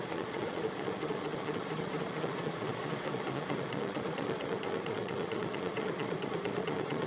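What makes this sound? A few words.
lathe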